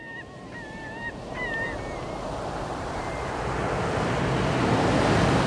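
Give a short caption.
A few short honking bird calls over a rush of surf that swells and fades.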